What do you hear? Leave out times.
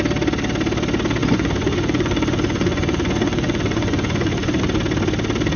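High-frequency chest wall oscillation vest (airway clearance vest) and its air-pulse generator running: a steady, loud vibrating drone as the vest rapidly pulses against the chest to loosen mucus in cystic fibrosis therapy.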